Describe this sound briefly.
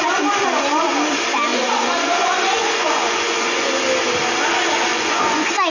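A girl's wordless voice, with hums and sounds that rise and fall in pitch, over a steady rushing background noise; she makes the sounds while eating spicy noodles and reacting to the heat.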